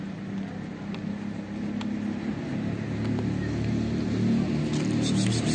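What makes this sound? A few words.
car engine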